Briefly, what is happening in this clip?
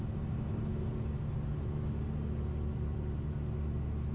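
Cabin noise of a Tecnam P2006T light twin in flight on approach: the steady drone of its two Rotax 912 piston engines and propellers, heard from inside the cockpit as a low hum of several tones under a rushing noise.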